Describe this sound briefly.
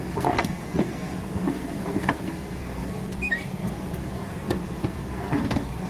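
Yanmar excavator's diesel engine running steadily under hydraulic load while its bucket and grapple handle large stones, with repeated knocks and scrapes of rock on steel.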